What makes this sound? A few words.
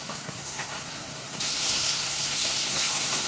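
frying fish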